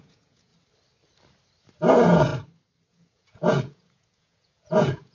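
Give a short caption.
Male Asiatic lion roaring: two long full roars.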